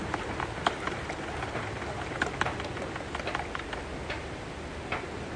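A scatter of small, sharp, irregular clicks and ticks over a faint steady hiss; they come thickest in the first four seconds and then thin out.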